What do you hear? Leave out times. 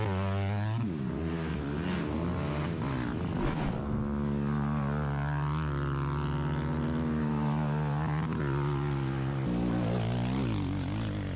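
Several mini quad racing engines revving hard, their pitch climbing and dropping again and again as the quads accelerate, shift and back off.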